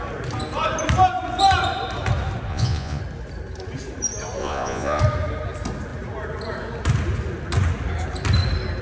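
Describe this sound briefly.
A basketball bouncing again and again on a hardwood gym floor, with short high sneaker squeaks and players' voices, all echoing in a large gym.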